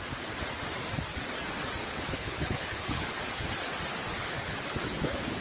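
Strong storm wind rushing steadily and buffeting the microphone in gusts.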